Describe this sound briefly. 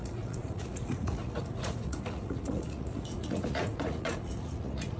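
Puppies' paws and claws pattering and clicking on a tile floor as they scuffle and play.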